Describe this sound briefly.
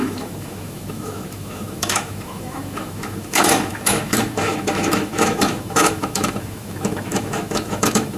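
Plastic and metal camera-mount parts being fitted together by hand, giving irregular clicks, taps and small rattles.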